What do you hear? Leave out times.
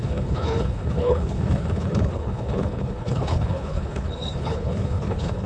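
Children's tractor ride car running along its course: a steady low rumble.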